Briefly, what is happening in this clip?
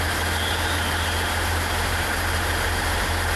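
Diesel railcar engines idling steadily with a low hum while the train stands at the platform waiting to depart.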